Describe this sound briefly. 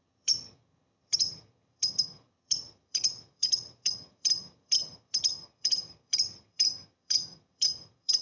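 Lovebird giving a run of sharp, separate chirps.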